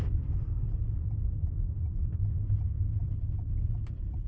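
Low road and engine rumble inside a moving car's cabin, which drops suddenly to a much quieter hum near the end.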